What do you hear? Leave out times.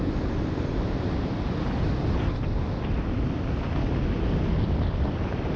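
Wind buffeting the microphone over the engine of a Beta 500 RR-S, a single-cylinder four-stroke dual-sport motorcycle, riding steadily along a dirt trail.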